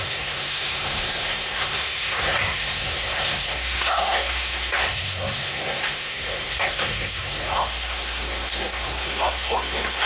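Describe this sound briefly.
Vegetables sizzling in a hot frying pan as a spatula stirs them, with repeated scraping strokes of the spatula against the pan over a steady frying hiss.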